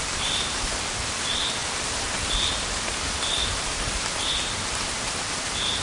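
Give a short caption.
Steady gentle rain, an even hiss.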